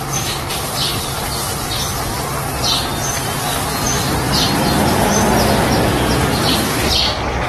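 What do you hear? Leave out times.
Outdoor ambience: small birds chirping in short, repeated high calls over a steady low hum.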